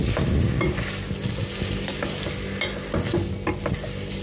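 Chopped sheep tripe and onion sizzling in hot oil in a stainless steel pot, stirred by hand, with a utensil clicking and scraping against the pot at irregular moments.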